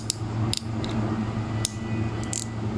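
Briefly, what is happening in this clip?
Irregular sharp clicks of a Daiwa baitcasting reel's Magforce brake adjustment dial being turned by hand through its detent positions.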